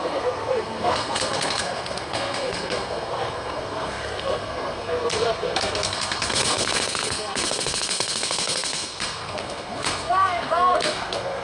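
Paintball markers firing: scattered single shots, then a long, rapid string of many shots a second about six and a half seconds in that lasts some two and a half seconds, then a few more scattered shots.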